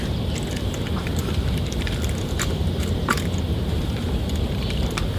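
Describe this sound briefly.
Scattered light clicks and taps from a drill rifle being spun and caught in gloved hands.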